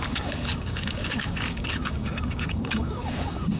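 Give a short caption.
Light metallic clicks and taps of a hurricane lantern being handled, over a low outdoor rumble.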